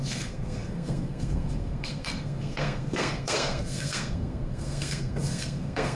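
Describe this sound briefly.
A scraper and hands working rice flour and white glue into cold porcelain clay in a stainless steel bowl: irregular scraping and rubbing strokes against the metal. A low steady hum runs underneath.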